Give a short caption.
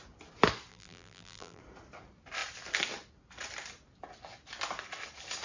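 Paper rustling and crinkling as a small cardboard Hermès box is opened and the paper wrapping inside is unfolded.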